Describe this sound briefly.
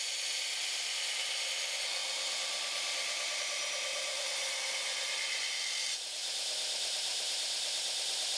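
Belt grinder's running abrasive belt grinding the primary bevel into a steel chef's knife blade: a steady harsh hiss with a low motor hum beneath.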